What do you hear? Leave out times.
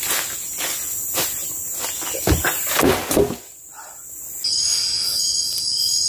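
Forest insects buzzing steadily, with scattered knocks, rustles and strokes from hand-saw and shelter-building work among dry leaves and branches.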